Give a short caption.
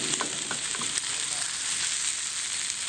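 Pork neck meat sizzling steadily on a hot flat griddle plate, with a few sharp clicks of the metal cleaver and tongs against the plate.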